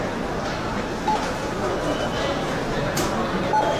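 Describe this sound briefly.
Supermarket checkout barcode scanners beeping now and then, short single tones at irregular intervals, over a steady murmur of shoppers and store noise.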